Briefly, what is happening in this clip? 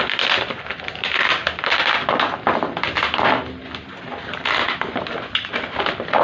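Thin sheets of dried hide glue being peeled and worked loose from plastic trays: irregular crinkling and crackling as the stiff glue film flexes and lifts off the plastic.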